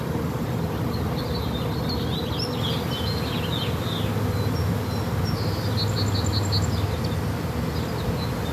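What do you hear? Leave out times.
Honeybee swarm buzzing: the steady, dense hum of many bees flying around the swarm cluster, slowly growing louder.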